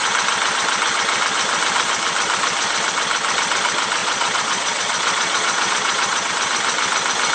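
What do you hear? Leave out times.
Homemade single-cylinder model steam engine running fast on compressed air, a rapid, even mechanical clatter from its piston, valve and flywheel.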